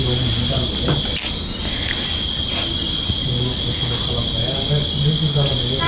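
Crickets trilling steadily in a continuous high-pitched chorus, with a single sharp click about a second in.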